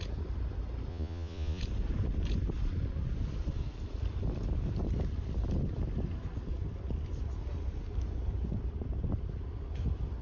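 A cruise boat's engine running with a steady low rumble, with wind buffeting the microphone and a few brief knocks and splashes.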